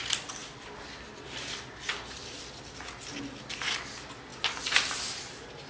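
Scissors cutting through stiff paper in several short, irregularly spaced snips, with paper rustling as the sheet is moved; the loudest snips come about five seconds in.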